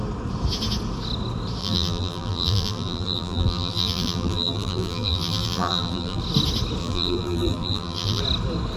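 A high-pitched insect chirping: a steady trill that pulses about twice a second, with a fuller chirp about once a second. A low crowd murmur runs underneath.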